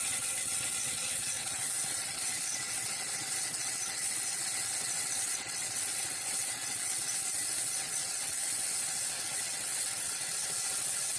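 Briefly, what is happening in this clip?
Wilesco miniature live-steam engine running fast and steadily: a continuous rapid mechanical rattle of the motion work with a high hiss over it.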